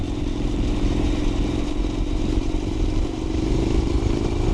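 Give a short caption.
Honda NC700X's parallel-twin engine running through an MX Moriwaki aftermarket exhaust, heard close to the muffler while riding.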